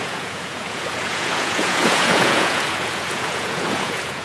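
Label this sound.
birds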